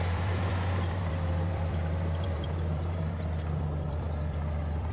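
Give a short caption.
Heavy diesel earthmoving machinery running.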